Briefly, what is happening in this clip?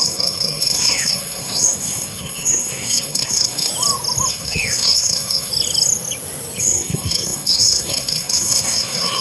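Forest insects calling: a steady high-pitched drone with rhythmic, rapidly pulsed chirping that comes in repeated bouts. Short, downward-sliding bird calls sound here and there over it.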